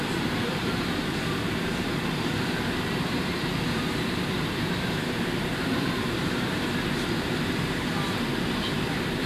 Rue Royale, Bruxelles, Belgique - Tram 93 binaural
Old model tram, lot of vibrating sounds.
Tech Note : SP-TFB-2 binaural microphones → Sony PCM-M10, listen with headphones.